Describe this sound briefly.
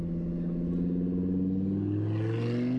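Porsche 911 flat-six engines accelerating hard one car after another. The pitch climbs and drops back with each gear change.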